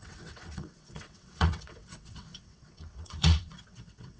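Thin laser-cut plywood model pieces being handled and pressed together, with small clicks and rustling. Two sharp wooden knocks stand out, one about one and a half seconds in and another about two seconds later.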